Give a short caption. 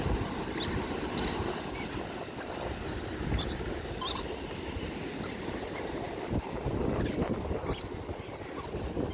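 Steady wash of ocean surf on a beach, with wind rumbling on the microphone.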